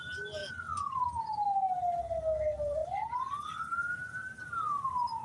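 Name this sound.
siren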